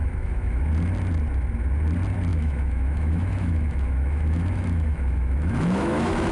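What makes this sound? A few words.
car engine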